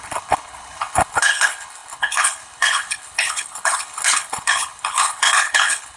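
Metal spoon scraping and clinking against a bowl and an aluminium pot, about a dozen quick strokes at roughly two a second starting about a second in, as leftover curry paste is scraped out of the bowl into the pot.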